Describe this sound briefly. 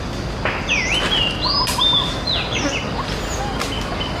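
Many birds chirping and calling, short whistled notes overlapping in a busy chorus over a steady outdoor hiss, with a faint steady high note behind.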